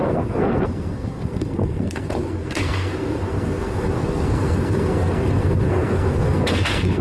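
Road bicycle rolling over pavement: steady tyre rumble and rattle with wind on the microphone, and a few sharp clacks from bumps, the loudest pair about six and a half seconds in.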